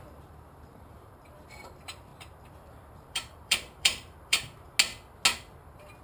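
Six sharp metal-on-metal hammer blows, about two a second, each ringing briefly, struck on a Pontiac 455 V8 block to knock a stuck valve lifter loose so the camshaft can come out. A few lighter taps come before them.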